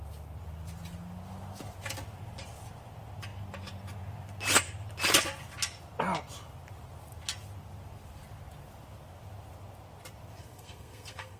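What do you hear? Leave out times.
Sharp metallic clinks and knocks of extruded aluminum scrap being handled.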